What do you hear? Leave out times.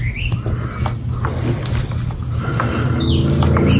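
Birds chirping and a few light clicks of handling.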